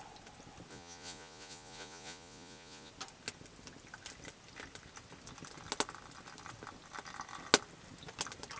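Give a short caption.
Scattered sharp clinks and knocks of a steel kettle, metal cup and fork being handled, with long gaps between them.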